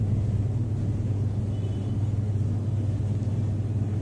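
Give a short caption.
Steady low hum that does not change.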